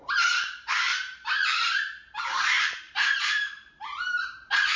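Small dog yelping loudly in a run of about seven high, short cries, each about half a second long, while restrained for an injection at the vet. The cries come before the needle has gone in, out of fear rather than pain.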